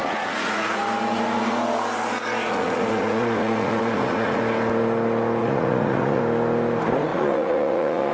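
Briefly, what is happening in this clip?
Car engine heard from inside the cabin under way.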